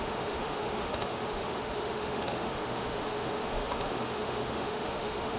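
A few sharp computer mouse clicks, some in quick pairs, as setup screens are clicked through. They sit over a steady background hiss and hum.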